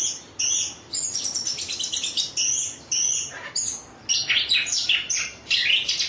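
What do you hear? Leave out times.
Chestnut-capped thrush (punglor kembang) singing in its cage.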